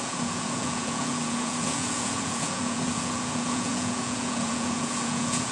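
Steady mechanical hum: a constant low tone over an even hiss, with a couple of faint ticks near the end.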